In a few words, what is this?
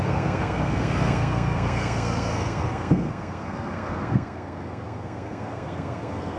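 birds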